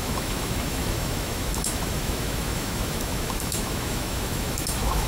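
Computer mouse button clicking: three short, sharp clicks about a second or two apart over near silence.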